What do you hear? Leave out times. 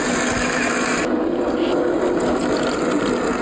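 Electric motor and gear drive of a 1/12-scale MN86K G500 RC car running, a steady mechanical whine over a low hum.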